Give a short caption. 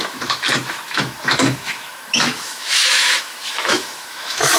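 Wooden floor joists being handled by hand.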